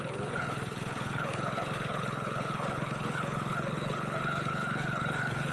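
Small motorcycle engine of a saleng (motorcycle with sidecar) running steadily while it is ridden, with a thin wavering whine above it from about half a second in.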